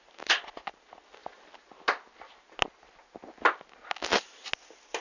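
Bubble wrap being popped: about a dozen sharp, separate pops at irregular intervals, some in quick succession.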